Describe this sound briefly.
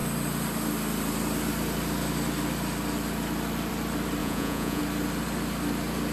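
Wood-Mizer portable bandsaw mill's engine running steadily.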